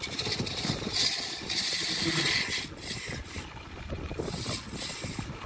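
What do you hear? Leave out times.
Woodworking tool rubbing and scraping against wood in quick, uneven strokes, over a steady low hum.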